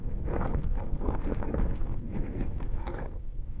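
An electric beach cruiser rolling over a rough gravel-and-dirt track: tyres crunching on loose stones and the bike frame rattling, with wind buffeting the microphone.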